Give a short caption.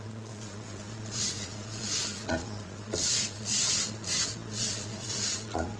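Hands rubbing and mixing a crumbly wheat-flour, semolina and ghee mixture in a steel bowl: irregular gritty scraping of the mix and fingers against the metal.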